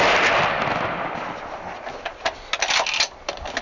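Deer rifle shot fired from inside an enclosed box blind: a very loud blast that rings and rolls away slowly over several seconds, with a run of sharp clicks and knocks near the end, then cuts off suddenly.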